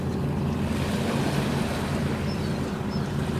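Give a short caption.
Engines of the Towada-class replenishment ship JS Towada (AOE-422) running as it passes close by: a steady low drone, with wind and water noise over it.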